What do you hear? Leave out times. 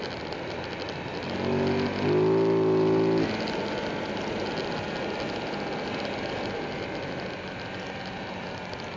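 Buell 1125R's V-twin engine running under wind rush while riding through curves.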